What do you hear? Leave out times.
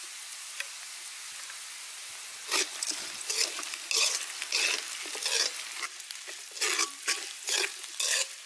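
Garlic, ginger and dried spices sizzling softly in oil in a wok.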